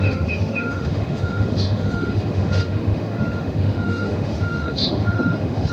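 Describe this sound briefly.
Seaside ambience: a low steady noise of wind and water.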